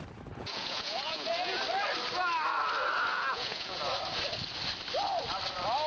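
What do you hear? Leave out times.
Battle-scene soundtrack.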